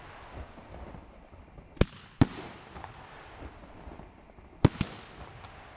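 Aerial fireworks going off: two pairs of sharp bangs, about two and five seconds in, the bangs in each pair a fraction of a second apart, each trailing off briefly.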